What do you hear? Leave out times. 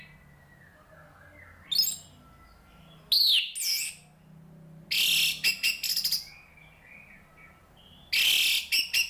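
Orange-headed thrush (anis merah) singing loudly in short, varied phrases of whistles and chirps.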